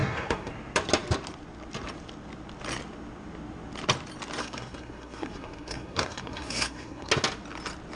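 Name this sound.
tool chest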